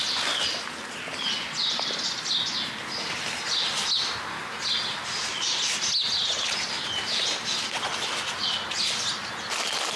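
Small birds chirping in short, high, repeated calls. From about nine and a half seconds in, rustling and scraping noises join in.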